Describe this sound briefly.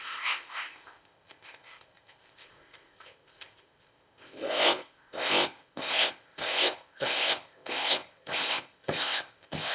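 Sandpaper on a hand block scraped back and forth along a hand-forged steel sword blade, hand sanding to blend the grinder marks into a uniform finish.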